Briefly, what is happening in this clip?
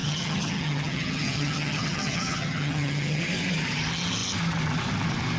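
Drift car's engine held at high, fairly steady revs with small dips in pitch while sliding through corners, under a constant rushing noise.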